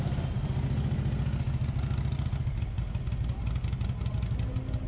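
Vintage motorcycle engine idling steadily, with a rapid, even low pulse from its firing strokes.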